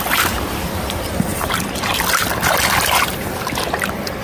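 A river stone being rinsed by hand in shallow river water: irregular splashing and sloshing, heaviest about two to three seconds in.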